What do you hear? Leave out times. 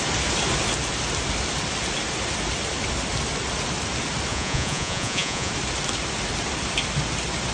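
Heavy rain and hail pouring down in a storm: a steady hiss of water.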